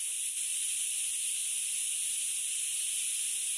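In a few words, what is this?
cicadas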